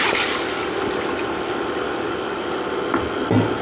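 Filtered wheat milk pouring into a hot, ghee-coated nonstick pan, its hiss fading over the first half second. Two sharp knocks come near the end.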